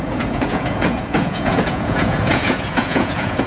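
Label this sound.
passenger train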